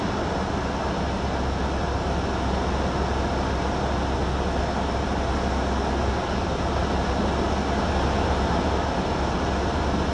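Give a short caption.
Piston engine of a high-wing single-engine light aircraft running steadily on final approach, heard inside the cabin.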